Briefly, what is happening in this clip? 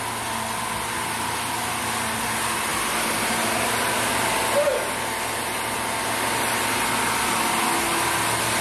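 High-pressure scuba air compressor running with a steady drone.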